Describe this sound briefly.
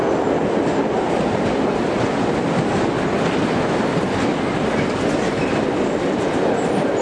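A long freight train of empty flat wagons, hauled by a Class 60 diesel locomotive, rolling steadily past at close range: continuous rumble and clatter of wheels on the rails with wheel squeal.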